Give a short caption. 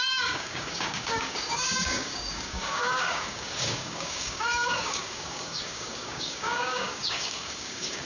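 Goats bleating, about eight wavering calls from several animals in turn.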